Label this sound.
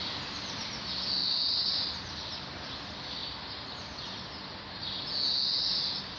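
bird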